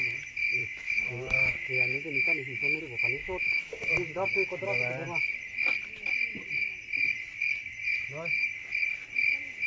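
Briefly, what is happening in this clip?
Crickets chirping in a steady, even pulse, with men's low voices talking quietly at intervals underneath.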